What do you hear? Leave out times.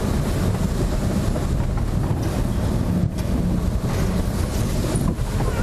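Steady wind rumble on the microphone as it is carried round in a spinning fairground ride car, with the ride's low running rumble underneath.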